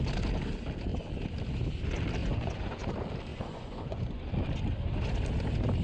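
Specialized Turbo Levo electric mountain bike ridden fast down a dirt singletrack: wind rumbling on the camera microphone, tyres rolling over dirt and leaves, and frequent clicks and rattles from the bike over bumps.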